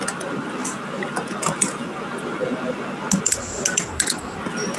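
Computer keyboard typing, faint: scattered single key clicks, then a quick run of keystrokes a little past halfway.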